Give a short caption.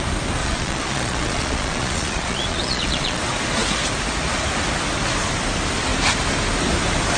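Fast-flowing floodwater rushing past in a steady, loud, unbroken wash of noise.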